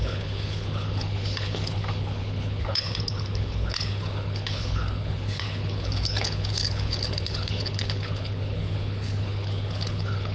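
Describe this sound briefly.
Himalayan Persian cat eating dry kibble from a bowl: irregular crunching and chewing, with pieces of kibble clinking against the bowl, over a steady low hum.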